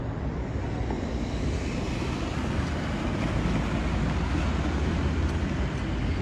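Vehicles driving along a dirt road, heard as a steady low rumble of road noise with no clear breaks.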